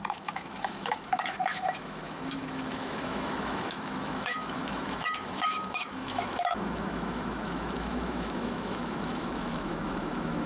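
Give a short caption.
Egg batter sizzling steadily on a flat-top griddle.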